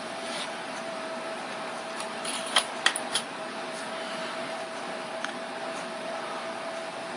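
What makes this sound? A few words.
hum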